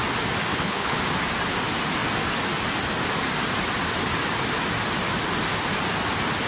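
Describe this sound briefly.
Fast white-water mountain river rushing over rocks: a steady, even roar of water that does not change.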